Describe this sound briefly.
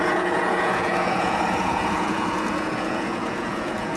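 Large-scale garden-railway model trains rolling past on outdoor track.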